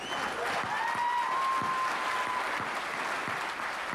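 Audience clapping, with a high drawn-out note from someone in the crowd in the first couple of seconds.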